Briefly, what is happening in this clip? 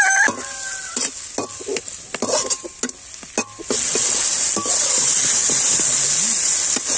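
Spiced masala sizzling in a kadai while a metal spatula stirs and scrapes against the pan, in loud stretches with quieter gaps.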